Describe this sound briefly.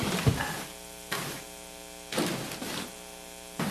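Steady electrical mains hum from the church sound system, a low buzz with a stack of overtones.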